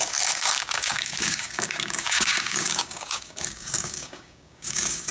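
A paper roll of nickels torn open and the nickels spilling out onto a coin-sorting mat, paper crinkling and coins clinking together. After a short lull, a few more brief clinks near the end as the coins are spread out by hand.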